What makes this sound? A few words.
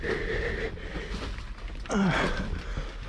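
human voice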